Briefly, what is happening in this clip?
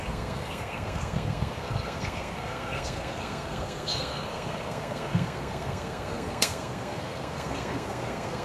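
Outdoor ambience of birds chirping over a steady low background noise.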